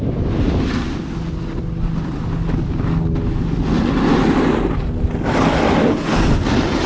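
Wind buffeting an action camera's microphone while riding downhill, with the hiss of edges sliding over packed snow that surges in waves, loudest about two-thirds of the way through.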